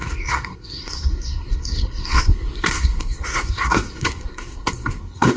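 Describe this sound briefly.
Small birds chirping in short gliding calls, with sharp cracks and rustles from dry sticks and roots being pulled and handled on dry leaf litter.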